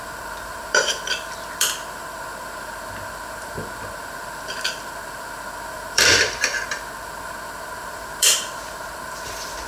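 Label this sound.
dishes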